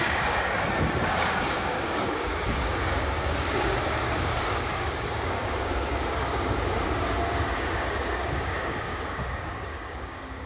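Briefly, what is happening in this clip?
Airbus A321 jet engines going to reverse thrust on the landing rollout.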